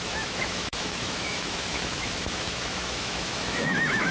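Steady hiss of outdoor background ambience on an old television soundtrack, with a short warbling pitched sound near the end.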